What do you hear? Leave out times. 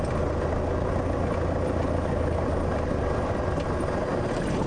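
Piper PA-28-161's four-cylinder Lycoming engine idling steadily, heard from inside the cockpit.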